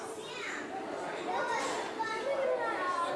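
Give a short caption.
A crowd of young children chattering and calling out all at once, many high voices overlapping continuously.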